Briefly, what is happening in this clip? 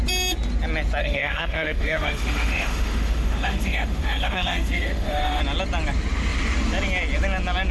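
A man talking almost without pause over the steady low drone of the vehicle, heard from inside the cabin.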